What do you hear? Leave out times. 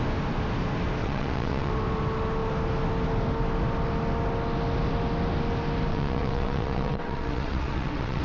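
Ferrari GTC4Lusso's 6.3-litre V12 with a Capristo exhaust running under way.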